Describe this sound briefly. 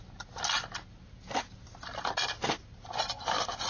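Metal cookware being handled and set down: a large wok, a pot and bowls clink, knock and scrape as they are placed around a portable gas stove.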